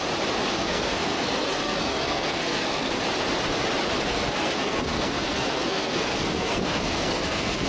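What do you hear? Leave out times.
Water rushing over rocks from small waterfalls and stream rapids.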